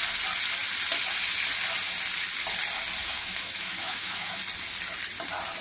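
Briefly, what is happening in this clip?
Butter sizzling and bubbling in hot caramelized sugar in a frying pan as it is stirred with a spatula: the butter melting into the caramel for butterscotch. A steady, hissing sizzle that slowly grows quieter.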